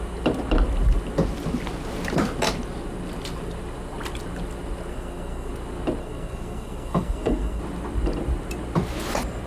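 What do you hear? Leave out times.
An angler handling a fishing rod and tackle on a wooden platform over water while landing a small fish: scattered light clicks and knocks over a faint steady background.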